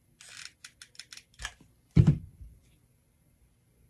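Hot glue gun's trigger clicking in a quick series as glue is squeezed out, followed about two seconds in by one loud thump, likely the glue gun being set down on the table.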